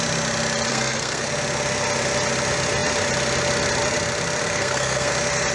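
VW Polo petrol engine with single-point (throttle-body) injection idling steadily.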